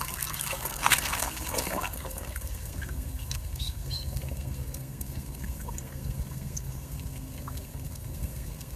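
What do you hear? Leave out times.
Seawater washing and trickling through a narrow rocky tidal channel over a steady low rumble.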